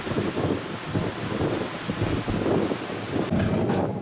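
Wind buffeting the microphone: a steady rushing noise with irregular low thumps and gusts.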